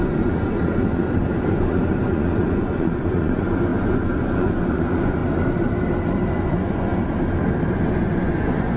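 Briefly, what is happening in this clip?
Steady cabin drone of an Airbus A350-900 in cruise: engine and airflow noise.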